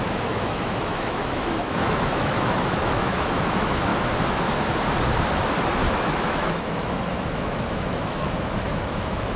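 Steady rushing of water from a river and waterfall, a little louder and brighter from about two to about seven seconds in.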